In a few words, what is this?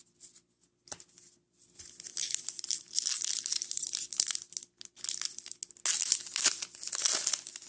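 card pack wrapper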